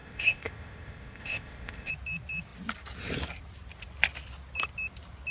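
Metal detector giving short, high-pitched beeps at irregular intervals, several in quick runs of two or three, signalling metal under the coil. It picks up signals all over the spot. There are a few sharp clicks and a brief rustle about two and a half seconds in.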